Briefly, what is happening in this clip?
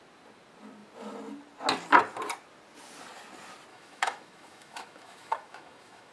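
Plastic housing parts of an opened thermo-electric dehumidifier being handled: rubbing and scraping with sharp clacks now and then.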